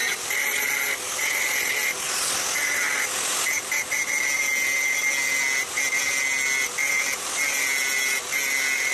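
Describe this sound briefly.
Angle grinder running with its disc grinding down a TIG weld bead on aluminium, with a steady high whine and many brief dips in level as the disc bites and lifts.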